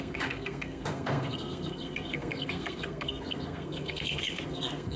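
Young chickens peeping and chirping in a brooder: many short, high peeps in loose clusters, with one brief knock about a second in.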